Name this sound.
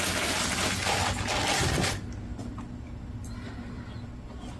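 plastic bag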